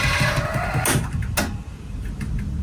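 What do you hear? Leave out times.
Pioneer D-05 DAT deck's tape transport working after its buttons are pressed: a few sharp clicks.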